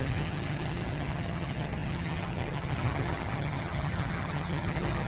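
Steady rushing of a small waterfall spilling over stacked stone ledges.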